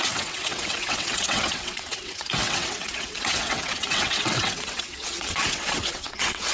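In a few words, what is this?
vegetation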